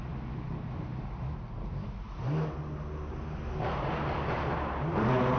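Straight-piped BMW M4's twin-turbo inline-six, heard from inside the cabin, droning steadily at cruise. There is a brief swell of throttle about two seconds in, and near the end the engine pulls harder and gets louder as the car accelerates.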